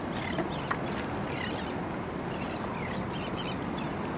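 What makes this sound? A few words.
birds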